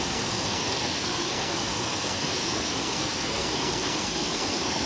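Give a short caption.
Small waterfall pouring over a stone ledge and cascading down rocks into a stream: a steady, unbroken rush of falling water.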